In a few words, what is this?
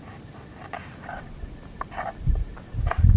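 knife chopping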